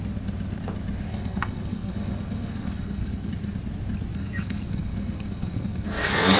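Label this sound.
orbital sander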